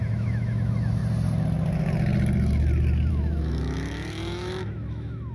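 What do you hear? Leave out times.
A car engine running loud under hard driving.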